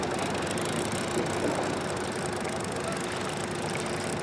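Evinrude outboard motor running steadily at trolling speed.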